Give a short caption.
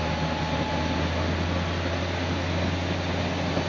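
Car driving on the road: a steady engine drone with road noise.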